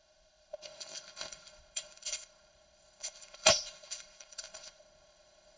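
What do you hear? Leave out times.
A nylon knife sheath and a steel tape measure being handled and turned.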